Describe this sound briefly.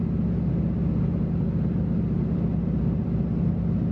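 De Havilland Beaver floatplane's piston engine and propeller in level cruise, heard inside the cabin as a loud, steady drone with a strong even hum that holds the same pitch throughout.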